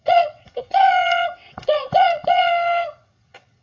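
A child singing high wordless notes: a few short notes and two longer held ones, stopping about three seconds in.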